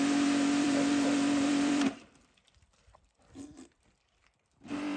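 A small electric motor running with a steady hum, switching off about two seconds in and starting again briefly near the end.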